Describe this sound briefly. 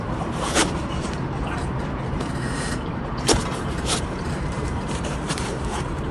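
Unpacking noises: a foam parts tray being lifted and handled, with scattered light clicks and taps as fingers touch the small metal engine parts in it, over a steady low background hum.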